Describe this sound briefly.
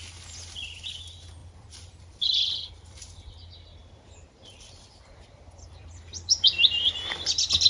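Small songbirds chirping and twittering in short bursts, some phrases fast and chattering.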